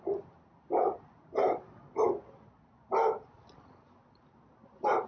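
A series of seven short, sharp animal calls at irregular spacing, loud and close.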